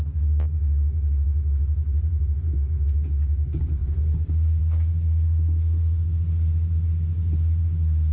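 Power wheelchair driving across a hard terrazzo floor: a loud, steady low rumble of its drive motors and wheels, heard close up from the chair, with a couple of small knocks around the middle.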